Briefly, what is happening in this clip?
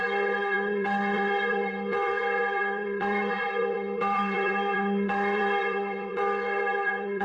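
Swinging church bell ringing close up in its timber bell chamber.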